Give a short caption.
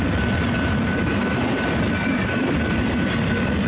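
Norfolk Southern diesel locomotive and double-stack intermodal container train passing close by.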